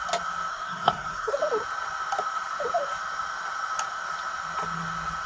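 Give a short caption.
Steady background hiss with a constant high-pitched whine, under scattered soft clicks and taps from soldering and handling a bare circuit board.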